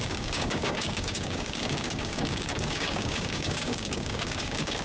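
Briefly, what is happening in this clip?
Large hailstones and rain hitting the roof and hood of a moving vehicle, a dense, steady clatter of many impacts heard from inside the cab.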